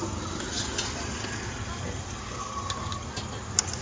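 Steady low rumble of a busy noodle-stall kitchen, with sharp metal clinks from a wire noodle-strainer basket and tongs, most of them in the second half.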